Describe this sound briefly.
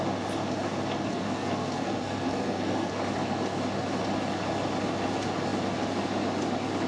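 Metal lathe running with a steady hum while turning a threaded part.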